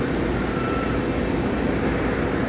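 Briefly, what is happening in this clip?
Steady rumble of an Embraer 195's two GE CF34 turbofan engines at low power as the airliner taxis after landing.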